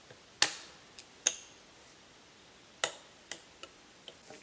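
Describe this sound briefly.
A hand tool striking a wooden log post.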